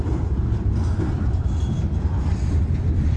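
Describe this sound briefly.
CSX freight train of open-top cars rolling past close by: a steady low rumble of wheels on rail, with scattered clicks and knocks as the wheels cross rail joints.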